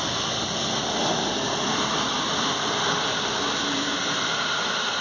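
Passenger train passing close by at a level crossing: a steady, loud rush of wheel and rail noise as the carriages roll past.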